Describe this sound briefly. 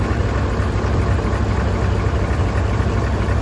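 Mitsubishi Fuso 8DC11 V8 diesel truck engine running steadily.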